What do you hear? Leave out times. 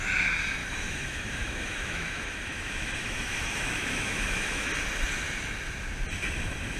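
Ocean surf breaking and washing up over the sand in a steady hiss that swells now and then, with wind rumbling on the microphone.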